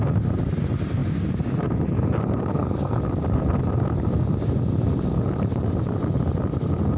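Water gushing from a tractor-driven pump's outlet pipe and splashing onto a flooded field: a loud, steady rush, over the steady running of the Mahindra 575DI tractor's diesel engine that drives the pumps through the PTO.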